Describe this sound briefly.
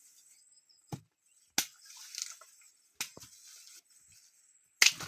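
Irregular sharp chops of a sickle blade cutting cassava tubers off the stem, mixed with knocks of the roots being handled and tossed onto the pile.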